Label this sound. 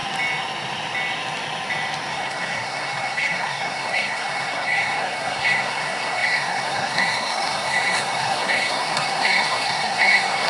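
model train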